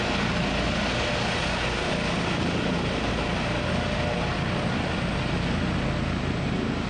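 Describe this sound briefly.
Twin-turbine Eurocopter Dauphin-family helicopter running close by, its engines and main rotor turning as it hovers low and sets down.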